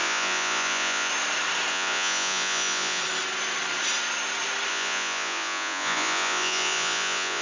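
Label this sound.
table saw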